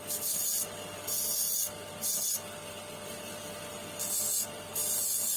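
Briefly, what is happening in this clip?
Small electric motor spinning a lapidary wheel with a steady hum, while a quartz stone is touched to the wheel again and again.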